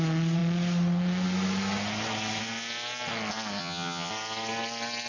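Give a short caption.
Peugeot 106 rally car's engine at high revs on a special stage.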